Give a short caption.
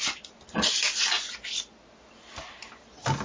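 Hands handling paper and craft tools on a plastic stamping platform: scattered rustles, small taps and clicks.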